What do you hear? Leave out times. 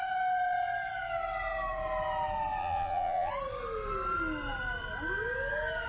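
Several fire truck sirens wailing at once, out of step with each other.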